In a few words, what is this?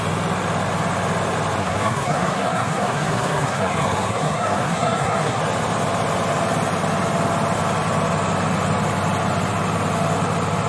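tractor engine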